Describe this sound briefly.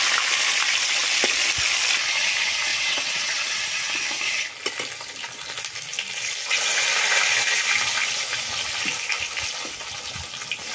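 Pieces of fish sizzling as they deep-fry in hot oil in an iron kadai, a steady crackling hiss that swells and softens in stretches. A steel spatula clicks and scrapes now and then as the pieces are turned.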